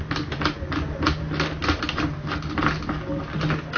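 Light, irregular plastic clicks and taps, a few a second, as hands handle and fit parts into an opened Nerf blaster's plastic shell.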